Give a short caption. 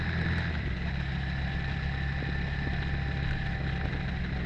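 Motorcycle engine running on the move, heard from a camera mounted on the bike.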